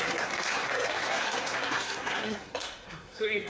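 A large audience laughing and clapping. It dies away about three seconds in, and a man's voice starts near the end.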